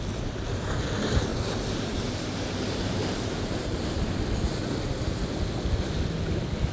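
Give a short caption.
Wind buffeting the microphone over the wash of choppy sea waves breaking against shore rocks.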